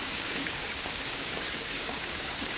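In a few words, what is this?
water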